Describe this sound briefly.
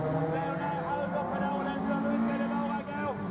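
Several folkrace cars racing, their engines revving hard, pitch climbing and falling again and again as they accelerate and shift gears.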